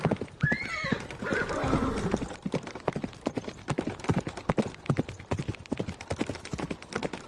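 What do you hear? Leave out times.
Horse whinnying over a steady clip-clop of hooves.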